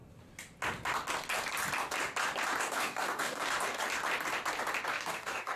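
Small audience applauding, the clapping starting abruptly about a second in after a short quiet and thinning slightly near the end.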